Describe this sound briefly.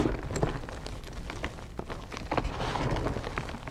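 Hands squeezing and crumbling handfuls of powdered BSN gym chalk: a soft, crunchy crackle of many small crumbs.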